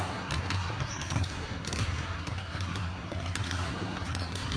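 Irregular thuds on a hardwood gym floor from running sneakers and basketballs, over a steady low rumble.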